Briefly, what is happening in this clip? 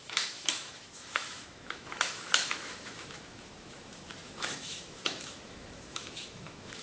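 A large sheet of thin kami origami paper being folded by hand against a table: rustling as the sheet is lifted and slid, and sharp crackles as the creases are pressed flat.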